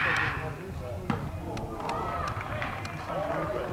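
A football struck hard from a free kick: one sharp thud right at the start. It is followed by a short rush of noise and then voices of players and spectators calling and talking.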